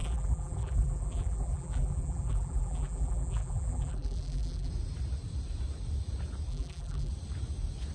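Footsteps on a dirt woodland path, about two steps a second, under a steady high buzzing of insects. The insect buzz changes pitch about three and a half seconds in, and a low rumble runs beneath.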